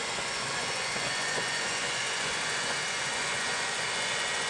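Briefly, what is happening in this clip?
Homemade turbojet built from a GTD-350 helicopter gas turbine, with the free turbine removed, running with a steady high whine.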